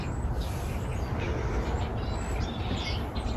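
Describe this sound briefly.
Outdoor ambience: faint, scattered bird chirps over a low, steady background rumble.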